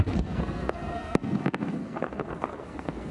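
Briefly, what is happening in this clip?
Distant festive fireworks going off, a series of sharp bangs of shells bursting.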